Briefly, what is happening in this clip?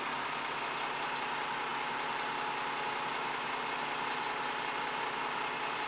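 Diesel engine of a crane truck running steadily while its hydraulic boom lifts a milling machine onto the flatbed.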